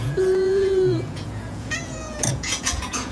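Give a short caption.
Cat meowing several times.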